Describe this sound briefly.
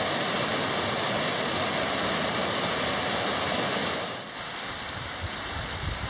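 Mountain stream rushing over a small rocky rapid as a steady, even rush.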